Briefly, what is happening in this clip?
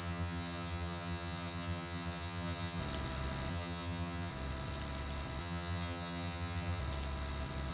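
Steady high-pitched electrical whine on the Cessna 182's intercom audio, over a low drone from the engine.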